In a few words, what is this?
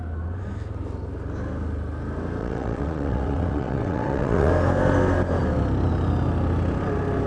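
ATV engine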